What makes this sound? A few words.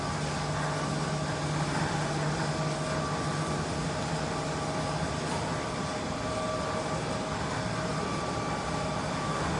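machinery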